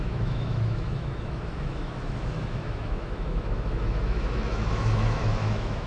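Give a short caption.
Steady background rumble with hiss and no distinct events, like distant road traffic.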